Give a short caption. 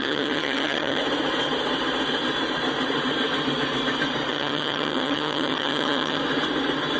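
Freight train cars (hoppers and tank cars) rolling past at speed: a steady rumble and rush of steel wheels on the rails.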